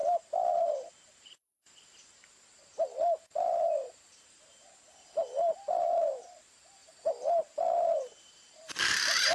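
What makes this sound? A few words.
dove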